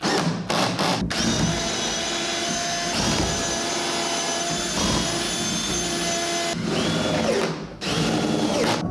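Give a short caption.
Cordless drill running in repeated bursts, a steady whine that stops and starts many times, pre-drilling holes through wooden trim and plexiglass so the plexiglass does not crack.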